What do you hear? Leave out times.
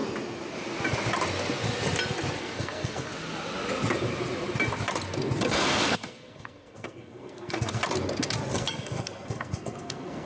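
Pneumatic poultry-nipple assembly machine with a rotary index table, running through its cycle with continuous clicking and clattering of parts and cylinders.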